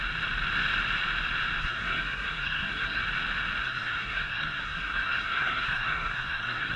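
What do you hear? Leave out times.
Wind rushing over the camera of a paraglider in flight.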